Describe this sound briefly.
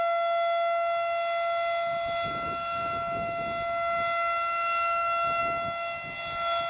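Federal Signal Thunderbeam RSH-10 warning siren sounding its steady alert signal: one held pitch with a bright stack of overtones, swelling and dipping slightly in loudness.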